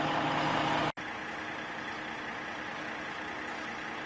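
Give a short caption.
Steady idling engine hum with a low drone.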